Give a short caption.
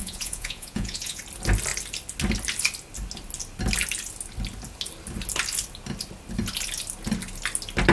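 Wet squelching of a hand kneading sliced pork in a bowl of sauce marinade, in repeated irregular squishes.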